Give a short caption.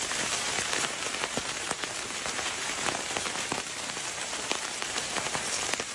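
Dense, steady patter of falling drops or particles on hard surfaces, like rain, with fine ticks throughout.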